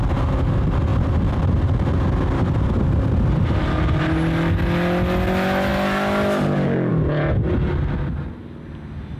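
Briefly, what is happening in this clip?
Subaru WRX STI's turbocharged flat-four engine running at a steady engine speed.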